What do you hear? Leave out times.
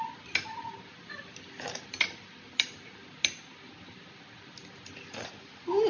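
Metal spoon clinking against a ceramic bowl in scattered single taps as it stirs and scoops through sweet potato pieces in a liquid dessert.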